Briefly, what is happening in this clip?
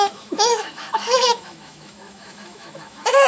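Baby laughing in high-pitched squealing bursts as she is tickled with a napkin.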